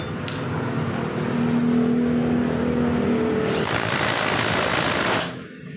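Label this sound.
impact wrench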